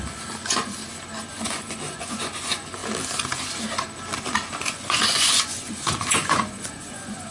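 Paper inserts and packaging being rustled and handled, with scattered small clicks, a louder rustle about five seconds in and a sharp click just after.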